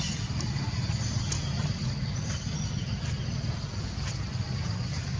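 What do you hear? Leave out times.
A steady low rumble, like a motor vehicle running nearby, with a few faint high chirps and ticks over it.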